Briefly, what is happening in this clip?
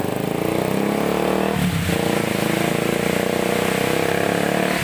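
Kawasaki 250SL single-cylinder motorcycle with an F2racing CLS 20 cm stainless slip-on exhaust pulling away and revving up.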